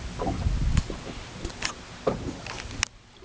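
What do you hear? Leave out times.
Aboard a small motorboat on open water: wind rushes across the microphone and water splashes against the hull, with irregular low thumps and a few sharp knocks.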